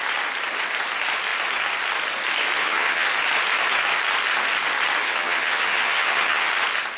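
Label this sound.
applause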